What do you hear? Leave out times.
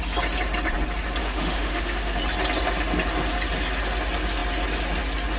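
Spring rolls deep-frying in hot oil in a pot, the oil sizzling and bubbling steadily with fine crackles.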